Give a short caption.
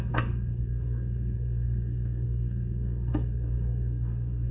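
Steady low electrical hum, with a few faint metallic clicks as an Allen key is turned by hand on a heat exchanger cover bolt.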